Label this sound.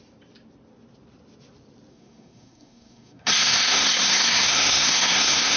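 food processor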